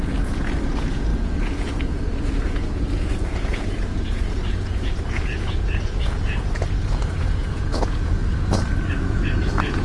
Nishihama shore, Shugakuin Imperial Villa, Kjoto - with helicopter
Kyoto, Kyoto Prefecture, Japan, 1 November 2014, ~16:00